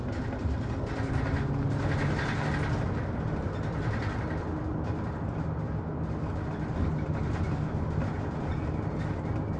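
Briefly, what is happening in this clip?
Mercedes-Benz Citaro G articulated bus driving, heard from inside at the front: steady engine and road noise.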